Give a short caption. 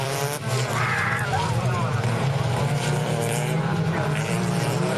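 Several folkrace cars' engines racing flat out, revving and changing gear so that their pitch keeps climbing and dropping, several engines overlapping.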